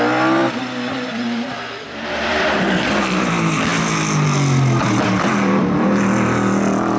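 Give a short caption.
Hillclimb race cars, a single-seater and sports prototypes, accelerating hard through bends one after another. The engine note climbs and drops again and again with each gear change and lift of the throttle.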